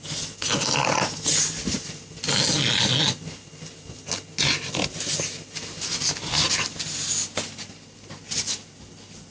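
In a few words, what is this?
dog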